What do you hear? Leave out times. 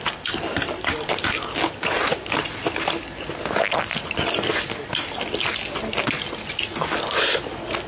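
Close-up eating sounds of a man chewing mouthfuls of rice and curry eaten by hand, with irregular crunchy bites and the soft sounds of fingers mixing rice on the plate.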